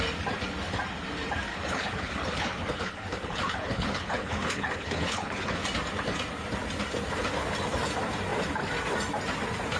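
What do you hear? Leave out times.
Steam train.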